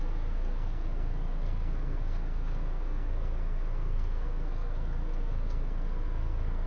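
A steady low motor rumble, with a few faint clicks.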